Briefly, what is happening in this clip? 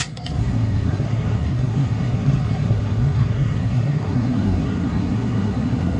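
Steady low machine drone, broken by a few brief dropouts.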